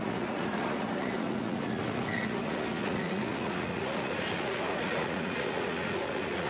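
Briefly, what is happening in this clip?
Diesel-hauled freight train running.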